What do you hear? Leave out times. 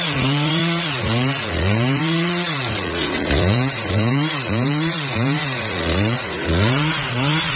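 Stihl MS 660 two-stroke chainsaw running under load as its chain cuts into the trunk of a trembesi (rain tree) at the base.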